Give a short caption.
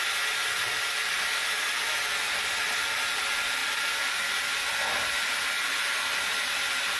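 Electric hand blender with a whisk attachment whipping powdered whipped-cream mix and milk in a tall plastic beaker until it thickens.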